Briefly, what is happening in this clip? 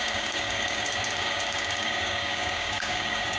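Small two-speed electric motor running steadily at high speed, a steady whine over a low hum.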